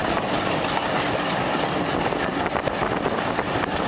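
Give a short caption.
Steady rumble and clatter of train wheels running on the track, heard from aboard a moving passenger train as it overtakes another train on the next line.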